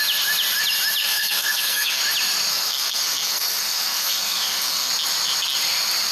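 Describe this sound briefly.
Small songbirds singing: scattered chirps, fast trills and short down-slurred whistles, over a steady high hiss.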